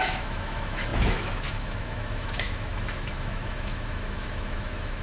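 Car engine idling steadily, with one brief rise in engine speed about a second in. A short, loud burst of handling noise comes right at the start.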